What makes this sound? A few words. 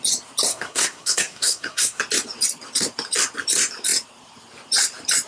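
scissors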